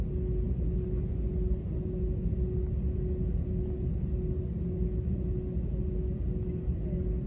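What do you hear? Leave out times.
Cabin noise inside an Airbus A320-232 on the ground: the engines' steady low rumble at idle, with a constant mid-pitched hum over it.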